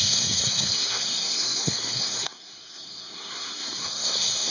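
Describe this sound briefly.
Open-field ambience: a steady high-pitched drone of insects with wind rumbling on the microphone.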